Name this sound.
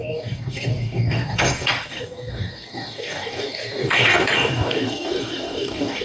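tailgate latch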